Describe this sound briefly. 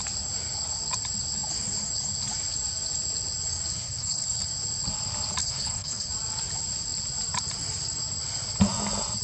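Steady forest insect chorus, a constant high buzz holding two even pitches.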